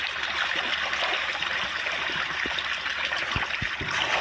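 Water running in a steady trickle, with a few soft low knocks about three and a half seconds in.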